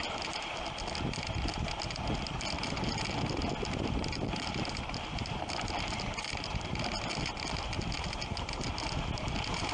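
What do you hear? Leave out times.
Dog sled running over a snow trail: a steady hiss and scrape of the runners on the snow, with many small clicks and knocks from the sled.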